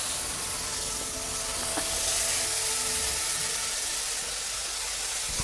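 Cubes of Adyghe cheese sizzling steadily in a hot frying pan.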